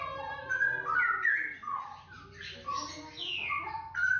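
Caged straw-headed bulbuls (cucak rowo) singing: continuous phrases of quick, rich notes, many sliding down in pitch, with a brief lull about two seconds in.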